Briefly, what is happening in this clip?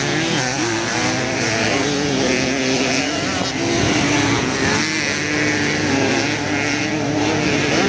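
Several vintage motocross motorcycles racing, their engines revving up and down over one another without a break.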